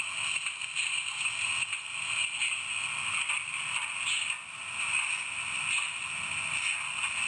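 Sound decoder of a Roco H0 model steam locomotive playing steam-engine running sounds through its small onboard speaker as the model moves: a steady hissing chuff with little bass.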